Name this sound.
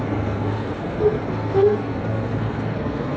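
bus engine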